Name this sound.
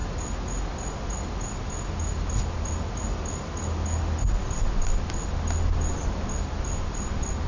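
cricket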